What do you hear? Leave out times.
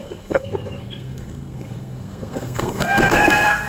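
Gamecock rooster giving a few short low clucks.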